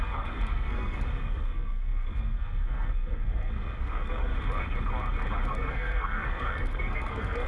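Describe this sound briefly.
President Lincoln II+ CB radio receiving on lower sideband on channel 38: steady static hiss with faint steady heterodyne whistles and garbled, unintelligible sideband voices from distant stations on the band. Under it is the low rumble of the moving vehicle.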